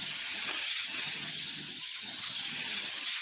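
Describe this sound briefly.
Compressed-air gravity-feed paint spray gun spraying white paint onto a car bonnet, a steady hiss that swells and eases slightly as the gun sweeps back and forth.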